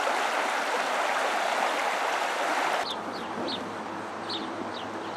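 Flowing stream water rushing steadily; about three seconds in it gives way to quieter outdoor ambience with a faint low hum and a bird chirping several times.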